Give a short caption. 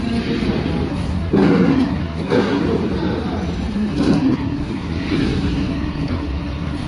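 A woven polypropylene sack rustling and crinkling as it is untied and hands rummage inside it.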